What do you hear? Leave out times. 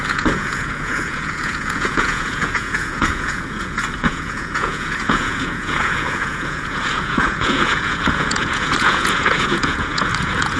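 A fully involved house fire: a steady rushing hiss with many sharp crackles and knocks.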